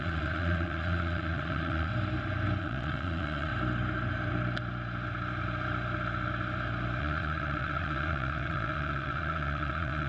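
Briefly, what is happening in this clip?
Superbike engine idling steadily, heard from on the bike.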